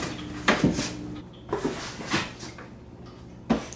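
Cats jumping into and scrabbling about inside an empty cardboard box: a scattered series of knocks, thumps and scrapes on the cardboard at uneven intervals.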